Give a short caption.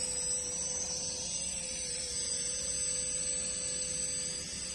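Small toy quadcopter drone's propellers whining steadily in flight, one high even pitch.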